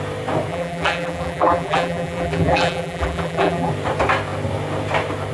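Candy front-loading washing machine tumbling a wash: a steady motor hum with water sloshing and laundry flopping in the drum, and irregular knocks and clicks, one louder just under one and a half seconds in.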